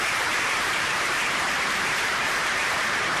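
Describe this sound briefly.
Loud, steady audience applause, many hands clapping at once.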